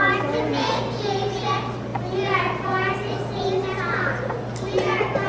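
A group of young children's voices together, over a steady low hum.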